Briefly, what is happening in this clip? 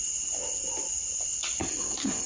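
Steady high chirring of crickets, with about a dozen sharp clicks and taps scattered irregularly through it.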